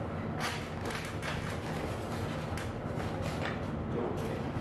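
Cardboard box, styrofoam insert and plastic wrap being handled as a coffee machine is unpacked: a run of irregular rustles and scrapes, with sharper ones about a second in and near the end.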